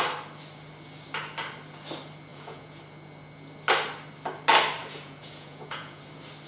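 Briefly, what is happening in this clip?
Handling noises as a cake tier and its board are set onto a stacked cake on a turntable: scattered light clicks and knocks with soft rustling.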